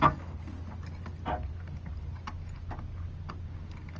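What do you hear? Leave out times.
A spoon and small bowl set down on a table with a couple of light knocks.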